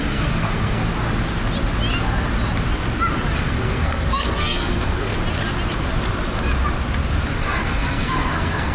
Gongxue N. Rd., South Dist., Taichung City - Child
Child, Small park, Traffic sound, sound of the birds